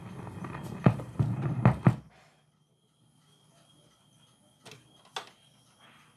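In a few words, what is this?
turntable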